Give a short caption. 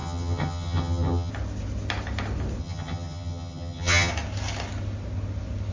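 Felt-tip marker drawing on a paper plate: short taps and scratchy strokes of the tip on the paper.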